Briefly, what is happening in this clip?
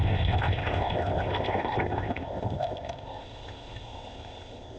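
Scuba regulator exhalations underwater.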